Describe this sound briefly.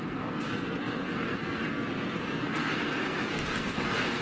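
Seoul Subway Line 7 electric train arriving at an underground station.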